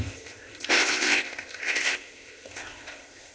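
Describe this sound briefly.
Plastic piping bag crinkling and a spoon scraping as stiff meringue is spooned into it.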